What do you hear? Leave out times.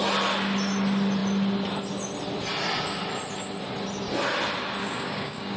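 Automatic paper egg tray machine line running.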